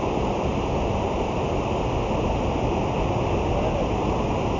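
Water pouring over a small box-shaped dam spillway and splashing into the pool below: a steady rush of falling water.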